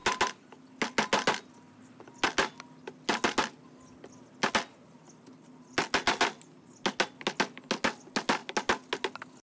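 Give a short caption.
Claw hammer striking a wooden block held against damp bentonite refractory mix in a wooden form, in quick bursts of two to five sharp knocks with short pauses between them. The mix is being tamped into a more rectangular shape.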